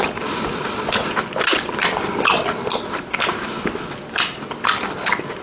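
Close-up chewing of a mouthful of beef tangsuyuk (battered fried beef in sweet-and-sour sauce): wet mouth sounds with sharp clicks and crunches about twice a second.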